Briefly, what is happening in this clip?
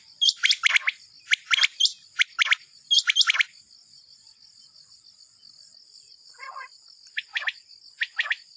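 Common quail calling.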